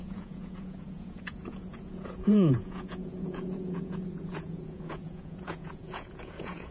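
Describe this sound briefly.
Steady high-pitched insect chorus, with close-up chewing and small mouth clicks as food is eaten by hand.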